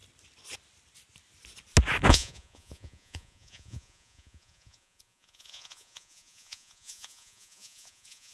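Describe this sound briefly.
Crunching and rustling of dry lichen and pine needles on a forest floor.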